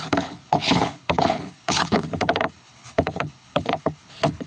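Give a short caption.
Ice hockey stick and puck on a shooting pad: a series of sharp clacks as the blade strikes the puck and pad on each shot, spaced irregularly.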